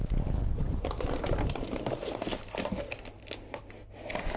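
Rummaging in a kitchen wall cupboard: plastic food packets crinkling and rustling, with many small knocks as items are moved about.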